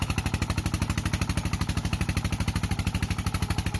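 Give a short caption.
Single-cylinder diesel engine of a Vietnamese công nông two-wheel-tractor vehicle chugging hard under load as it climbs a rocky hill, with a fast, even firing beat.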